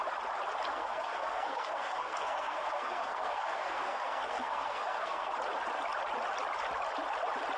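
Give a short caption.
Shallow spring-fed stream rushing over rocks in a steady wash of water noise.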